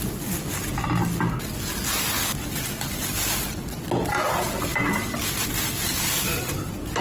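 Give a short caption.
Unboxing handling sounds: cardboard flaps opened, styrofoam packing blocks rubbed and lifted, and plastic wrapping crinkled as an appliance is unpacked.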